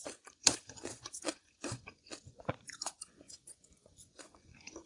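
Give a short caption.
Close-miked eating of kimchi and scorched-rice porridge.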